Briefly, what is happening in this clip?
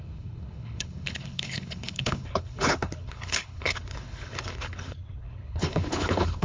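Packaging for PC parts being unwrapped and handled: crinkling and rustling plastic with tearing, clicks and taps.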